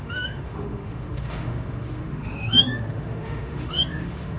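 Kittens mewing: several short, high-pitched mews, the loudest a little under three seconds in.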